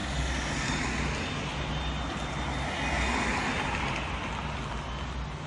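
Tractor engine running steadily while a tractor-mounted rotary steel-wire brush weeder scrubs along a pavement curb: a low engine drone under a hazy brushing noise. A brighter high hiss cuts off abruptly just after the start.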